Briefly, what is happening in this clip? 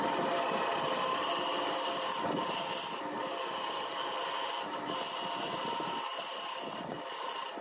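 Wood lathe running with a gouge cutting a spinning wooden blank: a steady motor hum under the rasping, scraping hiss of the cut, which swells and dips as the tool moves across the work.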